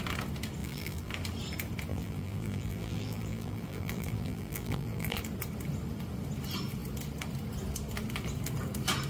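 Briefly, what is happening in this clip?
Budgerigars pecking at a millet spray and cracking the seeds: a faint, irregular run of small sharp clicks.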